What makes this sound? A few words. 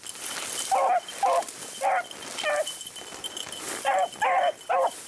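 beagle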